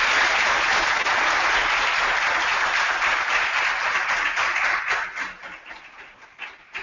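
Audience applauding: dense, steady clapping that thins into scattered single claps about five or five and a half seconds in and dies away.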